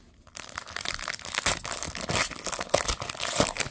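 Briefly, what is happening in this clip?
Foil Panini Prizm basketball card pack crinkling as it is handled and torn open. First comes a scatter of light taps and rustles.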